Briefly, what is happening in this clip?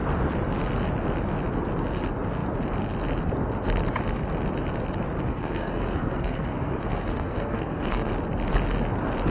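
Wind rumbling steadily on the microphone of a camera carried on a moving bicycle, mixed with road noise.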